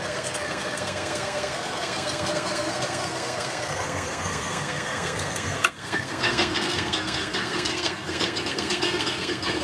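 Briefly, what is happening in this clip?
Workshop machinery running with a steady mechanical hum, rattling and ticking.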